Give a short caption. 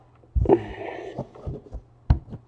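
Panini Elite football trading cards being flipped and slid against each other in the hands: a few sharp clicks and snaps of card edges.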